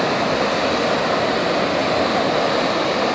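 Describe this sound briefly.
Sea surf breaking and washing around coastal rocks.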